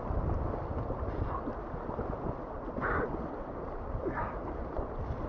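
Fast, shallow river water rushing over rocks around an inflatable boat running a riffle, with wind buffeting the microphone. Three short splashes stand out in the second half.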